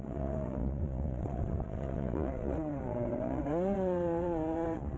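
Motocross dirt bike engine revving as it is ridden hard on a dirt track, its pitch sagging and then climbing sharply about two seconds in and again near the end as the throttle is opened, with wind rumbling on the microphone.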